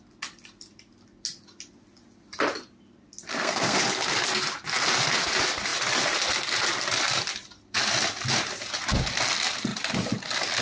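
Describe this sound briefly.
A clear plastic cover rustling and crinkling as it is pulled and handled over a cardboard carton, in irregular bursts with short pauses.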